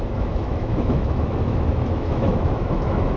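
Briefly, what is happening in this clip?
Kanto Railway Joso Line diesel railcar running, heard from inside the cab: a steady engine drone with the wheels clicking over rail joints.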